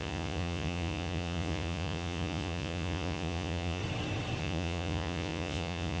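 Steady low hum and hiss of a ceiling fan running.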